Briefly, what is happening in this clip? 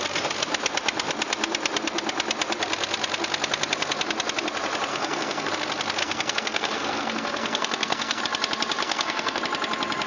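Two tractor diesel engines, an Eicher 242 and a Mahindra 275 DI, running at full throttle under heavy load as they pull against each other on a chain, the exhaust beating in a rapid, even stream of sharp pulses.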